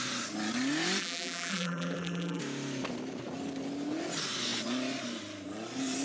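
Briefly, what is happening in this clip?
Off-road race buggy's engine revving up and down repeatedly as it is driven hard over a dirt track.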